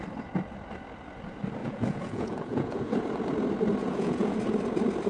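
Sotetsu Izumino Line electric commuter train running, heard from inside the passenger car. Its wheels click over the rail joints, then a louder, steady rumble sets in about two seconds in as the train enters a tunnel.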